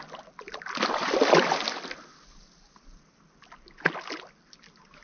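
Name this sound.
water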